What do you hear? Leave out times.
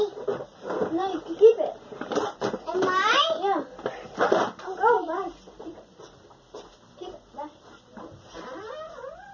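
A child's voice talking indistinctly.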